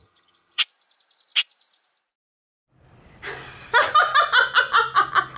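Two short, high bird chirps a little under a second apart, then a woman laughing loudly in a string of quick, even 'ha-ha' pulses.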